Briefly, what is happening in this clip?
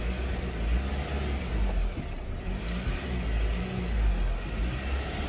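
Pickup truck engine running at low revs as the truck creeps forward slowly, a low rumble that swells and dips.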